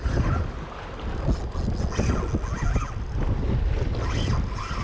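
Wind buffeting the microphone over the wash of waves on the shore: a dense, rumbling noise with no steady tone.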